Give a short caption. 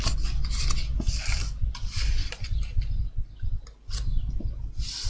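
Cardstock being handled and pressed down on a hard desk, rubbing and scraping.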